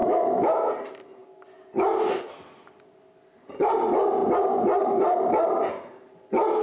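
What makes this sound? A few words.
dog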